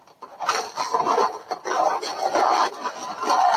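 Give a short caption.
Inflated latex modelling balloons rubbing and squeaking against each other as they are twisted and woven together.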